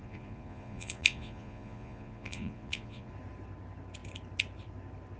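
Small scissors making tiny clips into the seam allowance of a curved piece of quilting fabric: about six short, sharp snips spaced out over a few seconds, with quiet between them.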